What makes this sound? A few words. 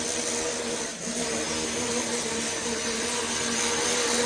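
nitro RC engine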